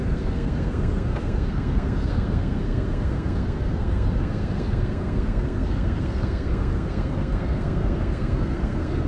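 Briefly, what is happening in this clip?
Steady low rumble of outdoor city ambience, even throughout with no distinct events.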